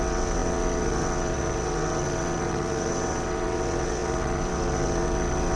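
Steady electrical hum made of several constant low tones with a faint high whine above them, unchanging throughout.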